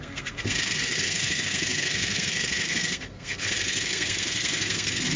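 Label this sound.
scrubbing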